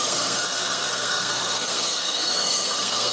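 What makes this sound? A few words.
table saw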